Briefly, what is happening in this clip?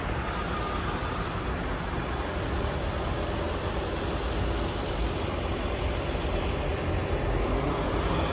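Steady road and traffic noise from a car driving through city streets, with a deep rumble underneath.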